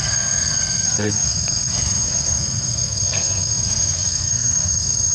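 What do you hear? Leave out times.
A steady, high-pitched chorus of insects, with a few short clicks scattered through it.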